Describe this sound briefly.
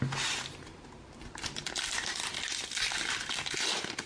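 Foil Pokémon booster pack wrapper being torn open by hand and crinkled. A few brief crinkles come first.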